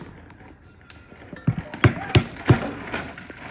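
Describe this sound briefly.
Small waves washing onto a shell-strewn beach, swelling and falling.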